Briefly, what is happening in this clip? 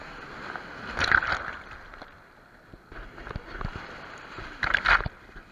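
Sea surf washing and splashing right over a camera held at water level.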